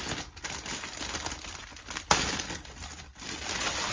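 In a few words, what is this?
plastic bag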